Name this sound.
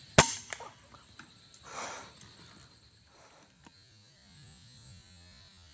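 air rifle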